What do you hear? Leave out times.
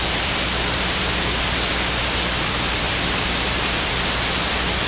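Steady hiss of static on the audio line, with a faint low hum under it. It does not change, and no voice comes through.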